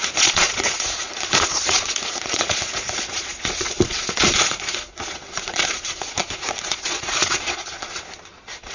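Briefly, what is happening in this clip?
Corrugated-paper mailer wrapped in plastic packing tape being torn open by hand: tape ripping and paper crinkling in uneven spells with sharp snaps.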